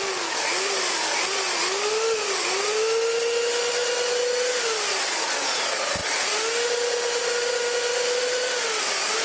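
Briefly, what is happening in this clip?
Electric drill with a paddle mixer stirring dry clay-sand stove mortar mix into water in a bucket.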